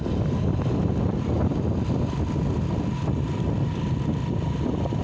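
Motorcycle engine running steadily while riding, with wind rumbling on the microphone.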